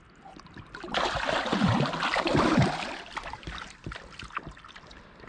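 Splashing in shallow river water as a released blue catfish kicks away, loudest for about two seconds starting a second in, then fainter trickling and dripping.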